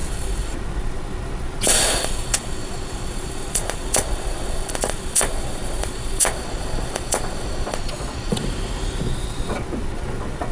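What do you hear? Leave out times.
TIG welding arc on thin car-body sheet steel.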